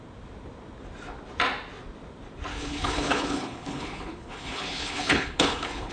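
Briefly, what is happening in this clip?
Water in a plastic pot fizzing and hissing as it starts to boil around a homemade stinger immersion heater, with a few light clicks and knocks.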